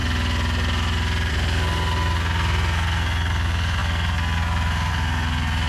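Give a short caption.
A mini skid steer's two-cylinder Koop diesel engine running at a steady speed.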